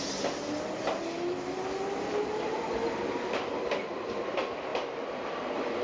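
Chichibu Railway electric train pulling out of the station, its motor whine rising steadily in pitch as it accelerates past. Several sharp wheel clicks over the rail joints are heard along the way.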